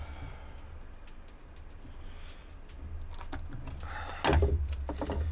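Metal hand tools, an adjustable wrench and a screwdriver, clicking and scraping on an old windlass deck switch housing as it is pried apart to free a rubber boot stuck fast with age. About four seconds in comes a louder burst of scraping and clatter. A low steady hum runs underneath.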